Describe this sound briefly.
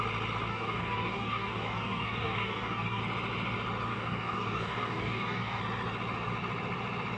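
Diesel engines of a JCB 3DX backhoe loader and a Mahindra 475 DI tractor running steadily while the backhoe arm works.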